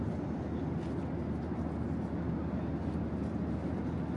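Steady low roar of a jet airliner's cabin in cruise: engine and airflow noise, even and unbroken.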